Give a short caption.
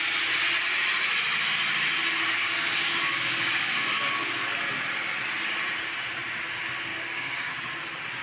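Stone-cutting machinery running with a steady, high-pitched rushing noise that slowly gets quieter.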